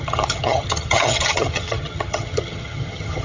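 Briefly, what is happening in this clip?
Cardboard box of a die-cast model airliner handled and turned in the hands.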